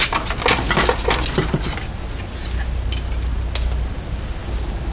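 Light metal clinks and knocks of small camping cookware and stove parts being handled on a workbench: a quick flurry of clatter in the first two seconds, then a few scattered clicks, over a low steady hum.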